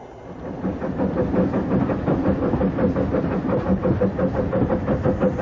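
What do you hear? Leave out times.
00 gauge model locomotive running on the layout track.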